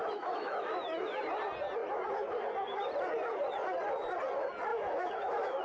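A large group of dogs barking and howling together in a continuous, overlapping din.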